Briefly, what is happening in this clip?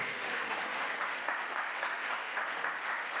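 An audience applauding.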